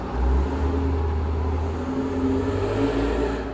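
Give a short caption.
Centurion BARV's Rolls-Royce Meteor V12 petrol engine running after a fresh start.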